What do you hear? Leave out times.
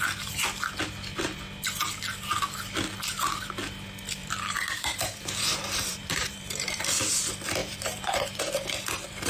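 Hard clear ice being bitten and chewed.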